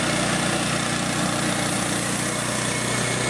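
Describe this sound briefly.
Gasoline engine of a portable band sawmill, just started, running steadily.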